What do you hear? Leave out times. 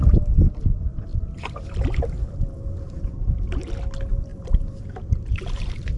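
Wind rumbling in gusts on an action camera's microphone in a small open boat, with a few light knocks and clicks as the fishing pole is handled.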